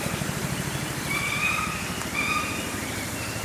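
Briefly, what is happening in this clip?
Short honking animal calls repeated in runs of several through most of the stretch, over a steady low rumble.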